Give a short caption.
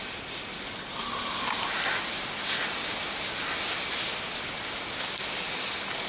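Gloved hands rubbing foot cream into a bare foot during a massage.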